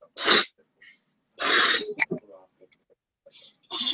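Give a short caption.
Forceful breaths blown into a small rubber balloon as a diaphragm-strengthening breath-control exercise.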